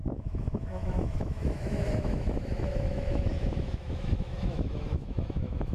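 Wind buffeting the microphone: a loud, low rumbling rush broken by constant gusty thumps, with a faint steady hum underneath.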